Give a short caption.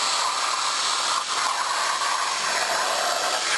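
CNC plasma cutter torch cutting 11-gauge stainless steel: a loud, steady hiss of the plasma arc and air jet.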